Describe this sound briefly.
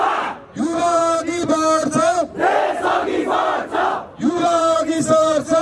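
A man chanting slogans into a handheld microphone, with a crowd joining in: about six short shouted phrases, several ending on a long held note.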